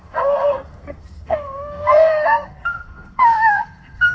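Rabbit-hunting dogs baying, about five separate howling calls that slide in pitch: the pack giving voice as they run the rabbit's track.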